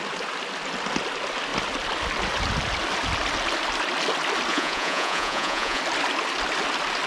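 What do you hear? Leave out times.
Shallow woodland stream running over gravel and stones.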